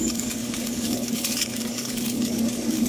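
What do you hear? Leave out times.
Electric arc welding on steel pipe: the arc crackles and buzzes steadily over a low hum.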